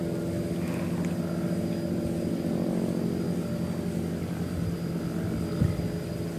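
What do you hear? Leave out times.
An engine running steadily, a low even hum that neither rises nor falls, with a few small clicks over it.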